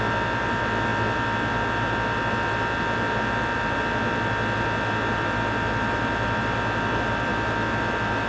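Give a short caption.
Heat pump running steadily in heating mode: a constant low hum with several unchanging high tones above it.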